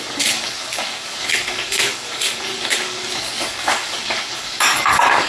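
Small twist pepper grinder cracking five-berry peppercorns over a bowl, a faint crunching click about twice a second. About four and a half seconds in comes a short, louder clatter of containers set down on the wooden board.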